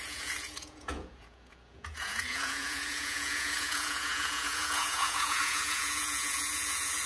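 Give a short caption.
A Juki DNU-1541S walking-foot sewing machine, driven by a Consew CSM brushless servo motor, runs with no thread while fine-grit sandpaper is held against its spinning handwheel hub to sand it down for a needle positioner. The motor gives a steady whine under a sanding hiss.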